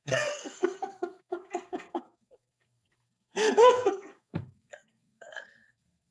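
Laughter: a run of quick, rhythmic ha-ha pulses for about two seconds, then a louder laughing burst about three and a half seconds in, trailing off into a few soft traces.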